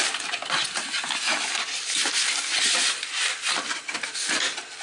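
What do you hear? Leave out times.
Unboxing handling noise: a cardboard box and an aluminium tool case being moved and opened, with plastic wrap rustling and small clicks and rattles of the case and its loose parts. The sounds are irregular.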